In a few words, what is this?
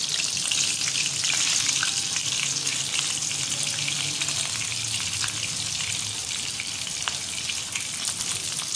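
frying onions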